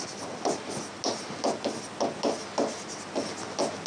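A pen writing a line of text on a board: a faint run of about ten short strokes, roughly two or three a second.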